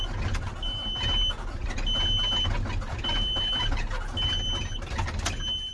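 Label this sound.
truck engine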